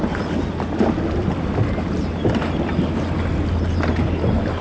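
Dragon boat paddles striking and pulling through the river water in a steady stroke rhythm, a short splash at each catch, over wind rumbling on the microphone.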